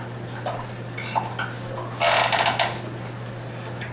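Lecture-room background noise: scattered faint clicks and a brief louder clattering burst a little over two seconds in, over a steady low hum.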